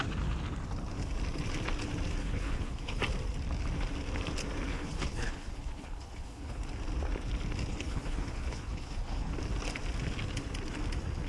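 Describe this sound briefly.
Mountain bike riding fast down a dirt and gravel trail: wind buffeting the microphone, tyres rolling over loose ground, and the bike clattering over bumps in many short knocks.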